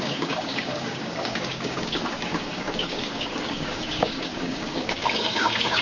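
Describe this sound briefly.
Steady rush of running water, with small sharp clicks and snaps of a knife cutting and peeling taro stems.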